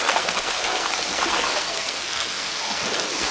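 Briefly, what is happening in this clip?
River water splashing and trickling around men wading through a shallow stream, with irregular small splashes over a steady watery hiss.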